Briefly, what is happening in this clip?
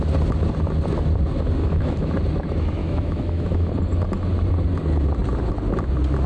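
Nissan Skyline DR30 RS Turbo's FJ20ET turbocharged inline-four running under way, a steady drone whose pitch shifts up and down several times with the throttle and gear changes, over road noise.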